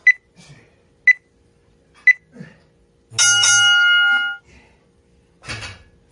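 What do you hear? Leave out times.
Gym interval timer counting down.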